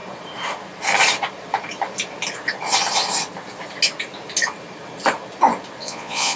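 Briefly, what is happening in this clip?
Close-miked eating sounds of soupy rabokki.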